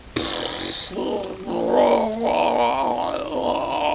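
A man's wordless, drawn-out vocal exclamation. It starts about half a second in and runs on without a break, with a wavering pitch.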